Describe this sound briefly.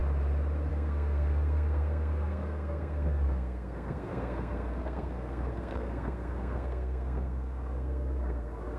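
Off-road 4x4's engine pulling hard as it drives through a muddy water crossing.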